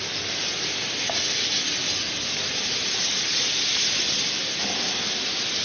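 Steady hissing machine noise from dry concrete floor grinding, with one sharp click about a second in.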